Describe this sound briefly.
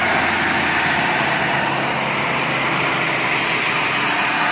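Mitsubishi Triton pickup's engine revving up and down as it drives through deep mud.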